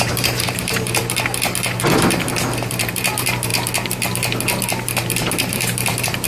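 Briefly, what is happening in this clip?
Kinkajou drinking from a cage water bottle, licking the metal sipper tube and making a rapid, steady clicking.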